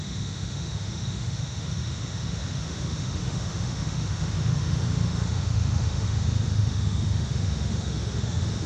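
Steady outdoor background noise: a low, fluctuating rumble like wind buffeting the microphone under a steady high hiss, with no distinct calls or knocks.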